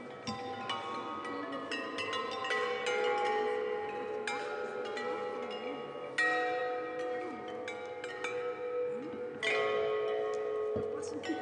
Vlamingenstraat, Leuven, Belgien - Leuven - Kadoc - clinamem - sound installation
Inside the old cathedral - the sound of a sound installation by Celeste Boursier-Mougenot entitled "clinamen" - part of the soun art festival Hear/ Here in Leuven. The sounds of floating porcelan bowls triggering each other while swimming in a round pool surrounded by
visitors talking.
international sound scapes & art sounds